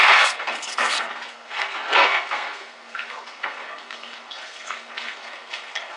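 A felt-tip marker scratching loudly across cardboard for the first half second, then dishes clinking and clattering as they are washed by hand in a kitchen sink, with one louder clatter about two seconds in and small knocks of crockery after it.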